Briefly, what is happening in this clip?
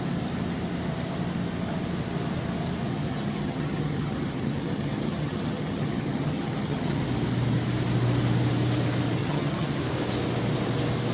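Steady hiss of circulating water and pump hum from aquarium tank equipment.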